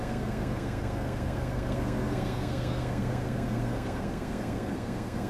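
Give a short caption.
Steady low hum of a car's cabin with the engine running at idle.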